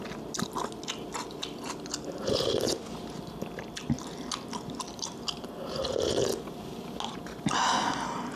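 Close-up chewing of chewy cow skin lining (sugure) and food: many small wet clicks and smacks, with a few louder chews.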